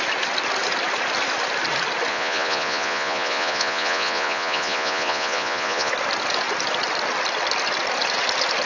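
Small stream of running water trickling steadily, with one short, louder sound near the end.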